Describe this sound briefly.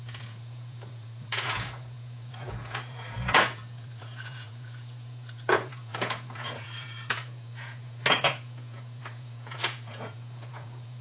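Small plastic and aluminium curtain-track parts being handled and set down on a wooden table: scattered clicks and clacks.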